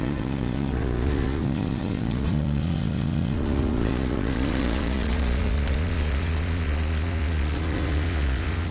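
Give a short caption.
A Yamaha WR155R's single-cylinder engine running through a Norifumi Rocket 4 aftermarket exhaust while the bike is ridden. The pitch drops and climbs back several times as the throttle is eased and reopened.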